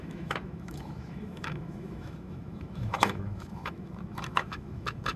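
Scattered light clicks and taps from handling a breadboard circuit and the phone filming it, a few close together about two and a half seconds in, over a faint low hum.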